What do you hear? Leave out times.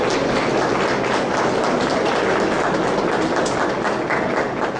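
Audience applauding.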